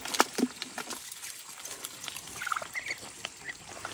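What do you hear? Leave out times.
A flock of white Muscovy ducks jostling at the water's edge: soft low calls and brief higher calls mixed with many short clicks and rustles.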